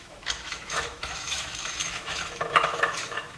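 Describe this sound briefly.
Hand-cranked eggbeater drill turning, its gears whirring and clicking as a small bit enlarges the resistor holes in a speaker crossover circuit board.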